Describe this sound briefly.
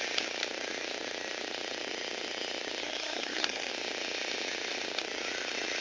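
Small electric gear motor and plastic Lego Technic gears of a four-wheeled robot whirring steadily as it drives, with a few sharp clicks.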